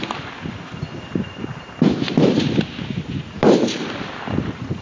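Rifle shots from several F-Class competitors on the firing line at a 600-yard match: sharp cracks at irregular intervals, each with a short echo. The loudest comes about three and a half seconds in, after a pair of shots about two seconds in.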